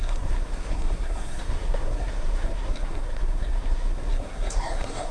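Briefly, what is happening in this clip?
Steady road and engine rumble heard inside a moving motorhome's cab at cruising speed, a heavy low drone with tyre and wind noise over it.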